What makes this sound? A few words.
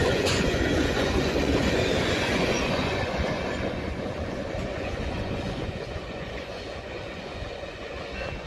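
freight train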